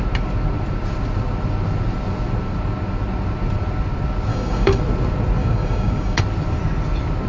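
Cabin noise inside the Volkswagen eT! electric delivery van as it moves: a steady low rumble with a thin, steady high whine over it. Two sharp clicks come about a second and a half apart near the middle.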